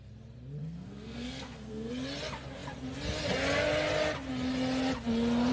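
4WD SUV engine revving hard, its pitch climbing from about half a second in and surging again in the second half, with the noise of tyres spinning and tearing through wet grass and dirt.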